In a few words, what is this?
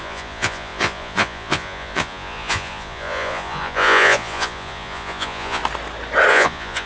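knife chopping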